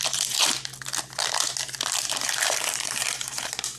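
Foil wrapper of a 2022-23 Upper Deck Artifacts hockey card pack being torn open and crinkled as the cards are pulled out: crackling that is loudest in two rips near the start, then runs on steadily until just before the end.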